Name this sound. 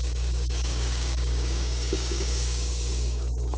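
sand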